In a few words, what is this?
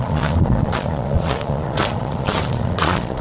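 footsteps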